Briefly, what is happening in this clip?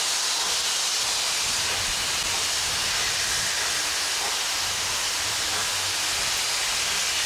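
Steam locomotive approaching slowly, with a steady hiss of steam.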